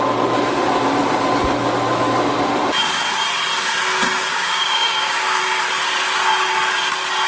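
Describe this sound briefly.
Counter-rotating brush (CRB) carpet cleaning machine running as it is pushed over carpet, working a freshly applied pet-stain treatment into the pile.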